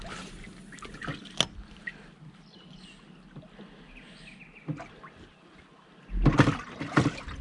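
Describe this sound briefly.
Scattered light knocks and clicks over a faint low hum.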